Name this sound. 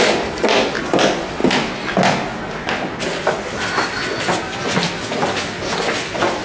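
footsteps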